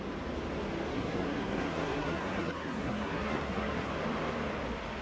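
Traffic on a rain-wet street: tyre noise on wet pavement, with a heavy dump truck's diesel engine running close by, a steady low drone.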